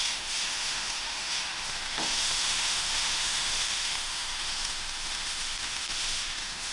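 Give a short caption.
Teriyaki-marinated beef spider steak sizzling steadily on the hot steel plate of a wood-fired fire-barrel grill, with a few sharp pops along the way.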